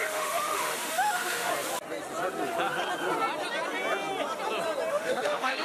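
Water splashing and pouring over people amid many overlapping voices of an excited crowd. The splashing cuts off abruptly about two seconds in, leaving the crowd's voices.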